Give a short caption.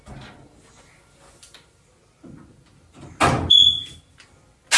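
Knocks and thunks from handling a washing machine's sheet-metal front panel and cabinet.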